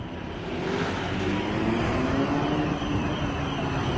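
Siemens Combino city tram approaching through a curve, its running noise swelling about a second in, with low tones from the drive that glide up and down.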